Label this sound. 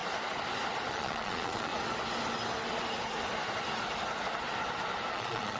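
train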